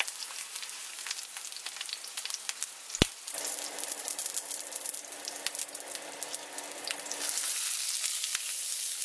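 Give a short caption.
Eggplant halves sizzling and crackling in hot oil in a stainless steel frying pan after being laid in flat side down, with a few sharp clicks.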